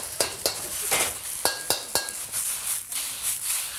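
Metal wok spatula clanking and scraping against a wok as marinated chicken is stir-fried in hot oil, in quick irregular strokes, a few with a brief metallic ring, over a faint sizzle.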